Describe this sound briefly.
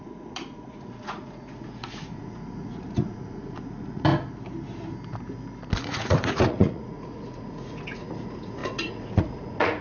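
Scattered knocks and clinks of a travel mug or coffee carafe being handled and set down.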